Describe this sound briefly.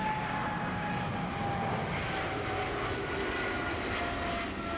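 Boeing 777 jet engines under take-off power, growing louder as the airliner climbs past.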